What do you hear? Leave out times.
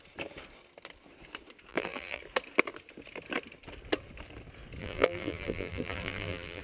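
Mountain bike rattling over a rough dirt trail, with many sharp clicks and clunks from the frame, chain and suspension.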